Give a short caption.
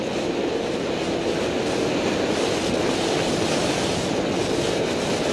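Enduro motorcycle engine running along a rough dirt trail, its pitch rising and falling with the throttle, heard from a camera on board the bike amid a dense, rough rumble.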